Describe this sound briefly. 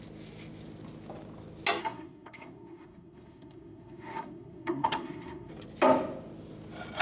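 Irregular metal clinks and clanks of a pry bar and awl knocking against the steel coil spring and its retainer bracket while the bracket is lined up with its bolt hole.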